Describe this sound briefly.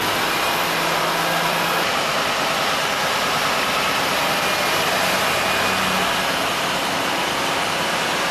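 Steady outdoor background noise with a faint, uneven engine hum, like distant vehicles or machinery running.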